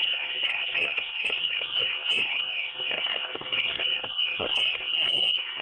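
Shopping cart squealing like a siren as it is pushed: a continuous high whine that wavers and dips about three times a second, with rattling clicks from the cart rolling.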